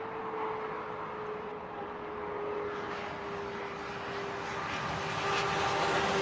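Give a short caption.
A turbocharged VW Golf VR6 (six-cylinder) and a Honda Fireblade 900 four-cylinder sport bike racing at full throttle.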